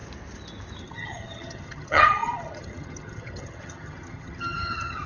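A dog whining and yelping in short cries that fall in pitch. The loudest yelp comes about one and a half seconds in, with softer whines before and after it.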